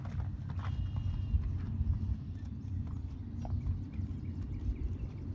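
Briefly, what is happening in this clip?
Hoofbeats of a gaited Kentucky Mountain Saddle Horse moving at a smooth natural gait over grass, a run of soft, uneven knocks over a steady low rumble.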